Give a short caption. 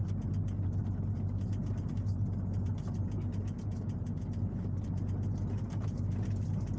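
MAN diesel truck engine running steadily under way, heard from inside the cab as a loud low drone.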